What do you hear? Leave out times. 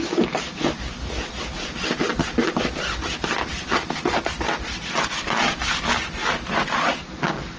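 Hard side of a sponge scrubbing a truck tire's rubber sidewall in quick, irregular strokes, working in tire shine.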